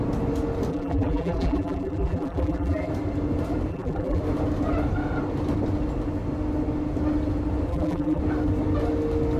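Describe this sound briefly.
Sotetsu New 7000 series electric train with Hitachi early GTO-VVVF control running, heard from on board: a steady hum holding two low tones over the rumble of the wheels, with occasional clicks.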